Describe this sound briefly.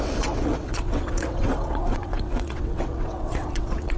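Close-miked biting and chewing of fresh strawberries: soft wet bites and many small mouth clicks and smacks, over a steady low hum.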